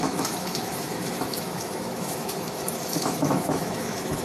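Battered green tomato slices shallow-frying in hot oil in a skillet: a faint, steady crackle, with a few louder pops a little past three seconds in.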